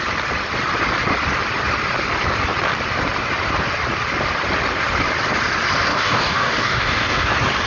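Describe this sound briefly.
Steady wind rush over the microphone of a moving motorbike, mixed with the running of motor scooter engines.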